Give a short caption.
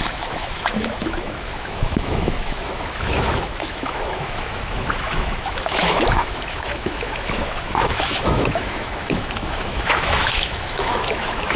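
Kayak paddling on a river: a double-bladed paddle dipping and splashing irregularly, with moving water around the boat.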